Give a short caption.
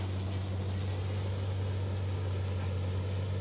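Diesel engines of a John Deere sugarcane harvester cutting cane and a New Holland tractor hauling the cane wagon alongside, a steady deep drone at working load.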